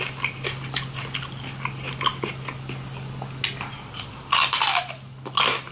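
A celery stalk bitten with a loud crisp crunch about four and a half seconds in, followed by a second crunch as the bite is chewed.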